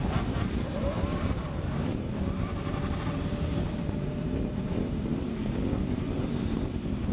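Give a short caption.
Many motorcycle engines running at once, idling and being revved, with the pitch of single engines rising and falling over a dense, steady mass of engine noise.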